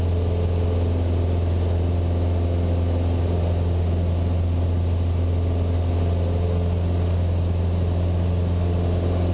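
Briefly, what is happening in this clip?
Single-engine floatplane's piston engine and propeller droning steadily at climb power just after takeoff, heard from inside the cockpit: a loud, even, low hum with no change in pitch.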